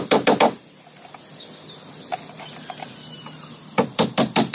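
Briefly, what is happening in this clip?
A mallet rapping a tool held against the edge of a wooden boat's hull plank.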